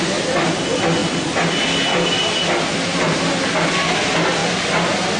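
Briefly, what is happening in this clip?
Darjeeling Himalayan Railway B-class saddle-tank steam locomotive hissing steadily with escaping steam.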